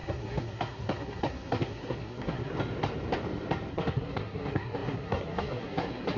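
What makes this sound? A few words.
train wheels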